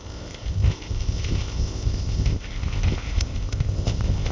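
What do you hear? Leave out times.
Yeti SB6 mountain bike descending a dirt downhill trail at speed: a steady low rumble of tyres on packed dirt and wind on the camera microphone, with frequent sharp clicks and rattles from the bike over bumps.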